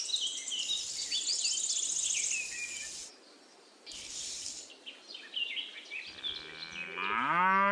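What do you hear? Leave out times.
Birds chirping.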